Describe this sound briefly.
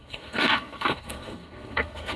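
Scattered knocks and scrapes as a metal fuel tank is lifted out of a car's front compartment.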